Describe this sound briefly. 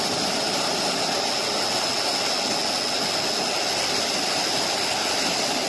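Tall waterfall in heavy flow: a loud, steady rush of falling water crashing into its plunge pool.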